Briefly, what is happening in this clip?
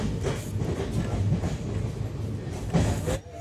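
Passenger express train running on the rails: a steady heavy rumble with irregular clattering as the wheels cross rail joints.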